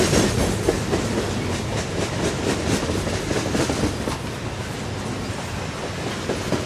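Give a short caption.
A loaded freight train of steel coal hopper cars rolling past close by, with a steady rumble and the quick clicking and clattering of steel wheels on the rails. It swells louder a few times as cars go by.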